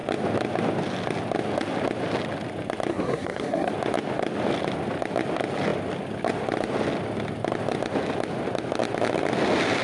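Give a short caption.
Fireworks going off.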